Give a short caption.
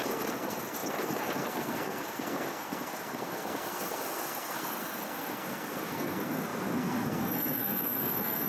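Tram running along street-side rails, heard from on board: a steady rolling rumble of wheels on track with fine clicks from rail joints.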